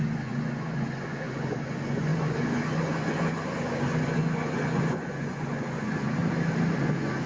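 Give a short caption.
A CrossCountry Voyager diesel multiple unit pulling out under power, its underfloor diesel engines giving a steady low drone as the cars move past close by. The engine note shifts slightly in pitch through the passage.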